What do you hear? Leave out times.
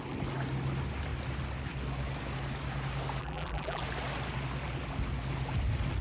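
Wind on the microphone and small waves lapping in shallow water.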